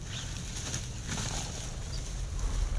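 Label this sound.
shotgun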